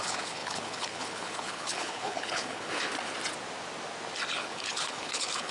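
A Patterdale terrier biting and chewing a snowball from a hand: faint, scattered crunches of packed snow, coming closer together near the end.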